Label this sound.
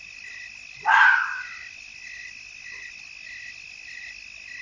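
insects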